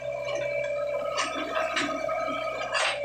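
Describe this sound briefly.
Sany SY55C mini excavator's engine running steadily while its bucket digs in waterlogged mud.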